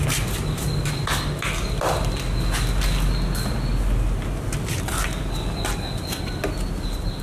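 A few sharp clinks and taps of a metal spoon against stainless-steel bowls, with a few more taps later, over a steady low hum.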